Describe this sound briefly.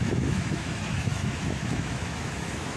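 Steady outdoor traffic noise with low indistinct voices of people talking.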